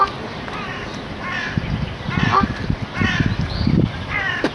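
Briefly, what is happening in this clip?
Canada geese calling.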